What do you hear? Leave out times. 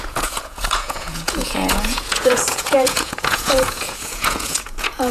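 A cardboard toy box with a clear plastic front being handled and opened: irregular crinkling, crackling and tearing of the packaging, with a few louder knocks.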